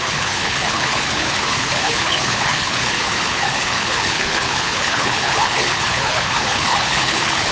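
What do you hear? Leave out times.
Steady rushing and splashing of pool fountain jets spraying into the water, with no breaks.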